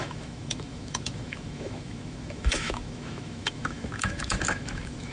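Irregular computer keyboard key presses and clicks, about ten scattered over several seconds, with one louder knock about two and a half seconds in.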